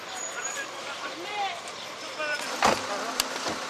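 Cars pulling up on a driveway with faint voices around them. About three seconds in comes a sharp click from a car door being opened, followed by two lighter clicks.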